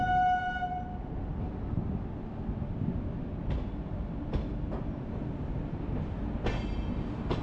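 Train horn sounding one long steady note that stops about half a second in. Then a passenger train running with a low rumble and a few irregular clacks of wheels over rail joints.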